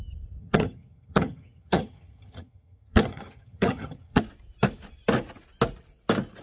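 A series of about ten heavy, sharp blows struck on the cab of a stripped 1989 GMC Sierra pickup, coming roughly every half second and a little faster toward the end.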